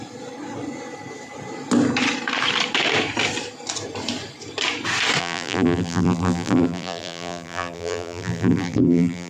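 Unboxing handling noise: short rustles, clicks and light knocks as a coiled USB charging cable and the cardboard packaging are handled on a tabletop, with a sharper knock about one and a half seconds in and the loudest about eight and a half seconds in.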